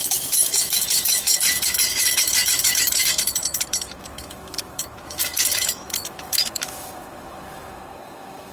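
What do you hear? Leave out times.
Steel hole cutter being worked down into a golf green.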